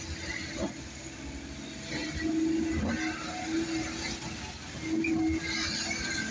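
Car driving on a city street, heard from inside the cabin: a steady engine and road drone with a constant low hum that swells louder twice.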